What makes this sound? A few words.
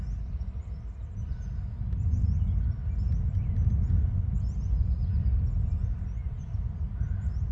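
wind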